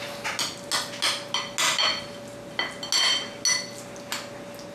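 Metal utensils clinking and scraping against a ceramic bowl while mixing mashed avocado into guacamole: irregular clinks, about three a second, some ringing briefly.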